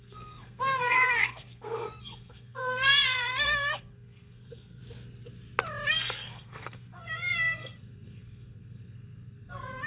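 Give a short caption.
Young kitten mewing over and over: a string of short, high calls, each rising and falling in pitch.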